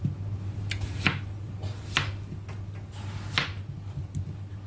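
A handful of short, sharp taps and clicks as cantaloupe is cut by hand and its pieces are set into a plastic food box, over a steady low hum.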